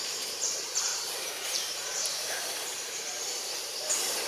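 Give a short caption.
Forest ambience: a steady high hiss with many short, high chirps scattered through it.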